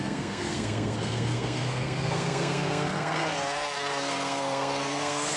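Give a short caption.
Drift cars at full throttle, led by a Toyota Supra: engines held at high revs.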